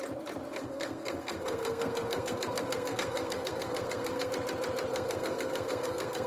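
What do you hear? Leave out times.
Electric domestic sewing machine stitching along the edge of a narrow cotton fabric belt: a fast, even rattle of needle strokes over a steady motor hum.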